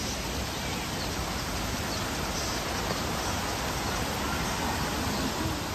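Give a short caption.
Steady rush of water from a river's waterfall and rapids.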